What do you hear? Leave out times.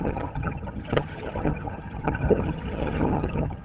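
Water sloshing against a plastic kayak hull and splashing from double-bladed paddle strokes as the kayak is paddled across calm sea. The sound is uneven.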